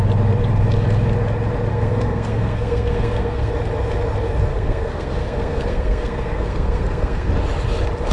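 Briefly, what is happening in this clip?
Wind noise on an action camera's microphone and tyre noise from a gravel bike being ridden along a path. A steady hum runs under it.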